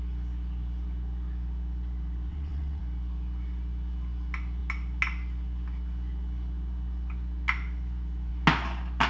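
Light clinks of a spoon against a small ceramic sauce bowl as sauce is scraped out, a few about halfway through and two louder knocks near the end, over a steady low hum.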